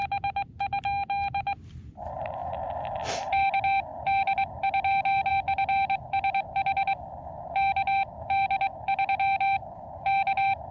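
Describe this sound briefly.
Morse code (CW) beeps from a Xiegu X6100 ham radio transceiver: a single steady-pitched tone keyed in dots and dashes over a band of receiver hiss. This is a CQ call and a station answering with its callsign.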